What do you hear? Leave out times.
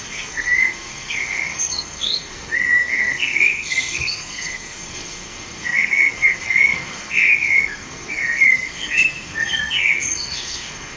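A songbird singing in two spells of quick, short chirps and warbles.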